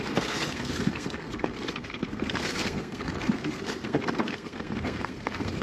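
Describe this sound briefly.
Marin Alpine Trail E2 electric mountain bike being ridden along a dirt forest trail: the tyres rush and crackle over the ground and leaf litter, with frequent small clatters and knocks from the bike. The rushing noise surges louder several times.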